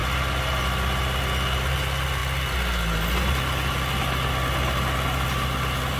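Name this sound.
diesel engine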